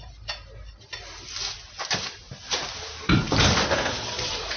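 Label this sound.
tyre changer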